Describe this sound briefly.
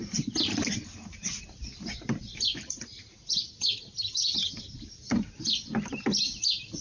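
White Swiss Shepherd puppies playing in and around a plastic paddling pool: scattered knocks and scrabbling, with a steady stream of short high chirps and squeaks.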